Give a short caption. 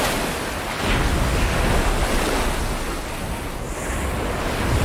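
Storm at sea: heavy waves breaking and washing over a surfaced submarine's deck in strong wind, a steady rush that swells and eases as the seas hit, with deep low rumble.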